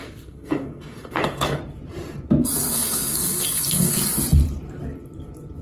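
Bathroom sink tap turned on and left running for about two seconds, then shut off. A few light knocks of small items being handled come before it.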